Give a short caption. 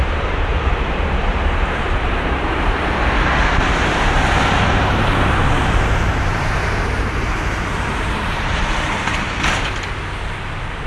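Airbus A330-300's Rolls-Royce Trent 700 turbofans at takeoff thrust during the takeoff roll.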